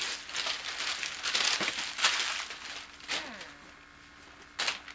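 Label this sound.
paper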